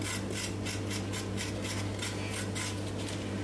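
A knife blade scraping the skin off a fresh ginger root in quick, repeated short strokes, about four a second, over a steady low hum.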